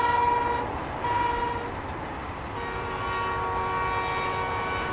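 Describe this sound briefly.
China Railways QJ class steam locomotive whistle: two short blasts.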